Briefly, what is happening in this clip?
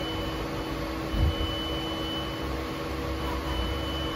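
CNC turn-mill lathe running.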